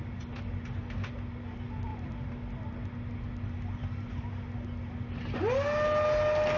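A steady low hum with faint scattered clicks. Near the end an electric motor starts: its whine rises quickly in pitch and settles into a steady tone over a rushing noise.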